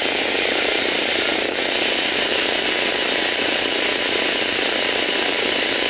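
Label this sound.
toy motor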